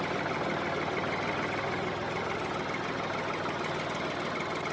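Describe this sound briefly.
Tractor engine running steadily.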